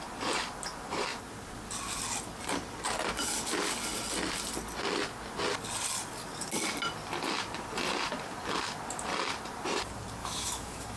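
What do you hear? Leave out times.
Dry cornflakes being crunched and chewed, with a wooden spoon clicking and scraping against a ceramic bowl. It opens with a quick run of pats of a hand drumming on a full belly.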